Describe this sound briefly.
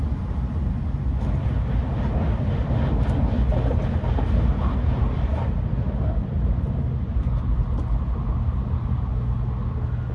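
Steady low rumble of a Tokaido Shinkansen Kodama train running, heard inside the passenger cabin.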